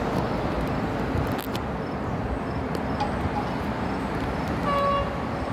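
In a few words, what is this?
train horn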